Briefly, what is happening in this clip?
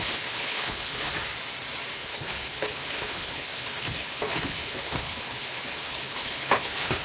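Spinach, mixed vegetables and chicken sizzling in a pot as they are stirred with a wooden spoon, with a few sharp knocks.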